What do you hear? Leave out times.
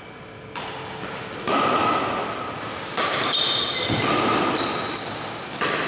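Badminton rally.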